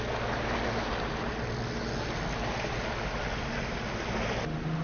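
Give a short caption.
Outboard motor running at speed on a center-console boat, with wind and water rushing past the hull.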